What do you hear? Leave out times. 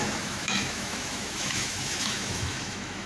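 Tomato and onion gravy sizzling in a frying pan while a metal spoon stirs it, clicking and scraping against the pan.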